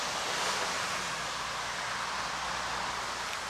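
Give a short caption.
Road traffic on a busy four-lane road: cars driving past with a steady rush of tyre and engine noise.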